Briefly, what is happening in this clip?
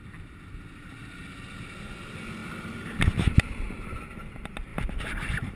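Wind rush and road rumble on a handlebar-mounted camera's microphone while cycling in traffic, with scattered sharp knocks from the bike jolting over the road.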